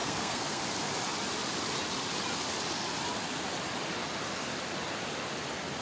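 Fast mountain river rushing over rocks and rapids, a steady loud rush of water.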